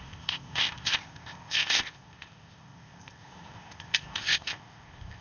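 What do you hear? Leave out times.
Shotgun shells being pushed one by one into a semi-automatic shotgun's magazine tube through the loading port: several clusters of sharp metallic clicks and snaps.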